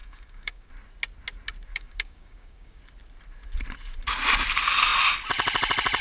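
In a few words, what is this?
airsoft gun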